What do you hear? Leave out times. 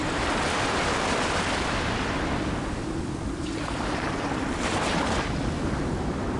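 Ocean surf.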